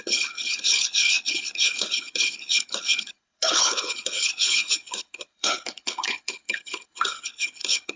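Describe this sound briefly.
Metal spoon stirring a thin cake mixture of egg, oil, sugar and milk fast in a glass bowl, scraping and clinking against the glass with a faint ring, to dissolve the sugar.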